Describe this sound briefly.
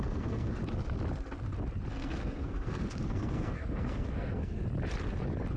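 Wind buffeting the action-camera microphone and a Giant Reign enduro mountain bike's tyres and frame rattling over a rough dirt trail at speed, with many small knocks and clicks.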